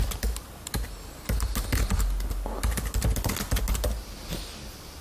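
Computer keyboard being typed on: quiet, quick keystroke clicks in a few short runs, entering a line of text.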